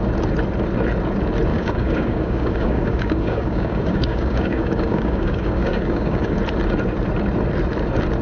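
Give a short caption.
Dishwasher wash cycle heard from inside the tub on the bottom rack: water from the spray arm pelts the camera and dishes in a steady loud rush, over a constant low hum from the pump, with scattered small ticks of drops striking.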